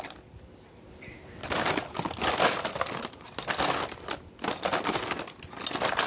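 Crinkling and rustling of makeup items and packaging being handled and rummaged through, in irregular bouts with small clicks.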